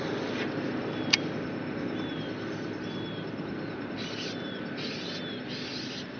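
Baitcasting reel cranked in short bursts of high whirring while a hooked bass is played on the rod, over a steady low hum. One sharp click a little under one and a half seconds in.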